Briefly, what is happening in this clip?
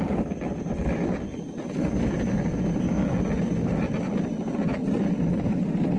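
Wheels of a gravity luge cart rumbling on an asphalt track as it coasts downhill.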